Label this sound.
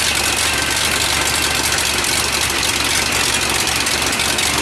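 aircraft engine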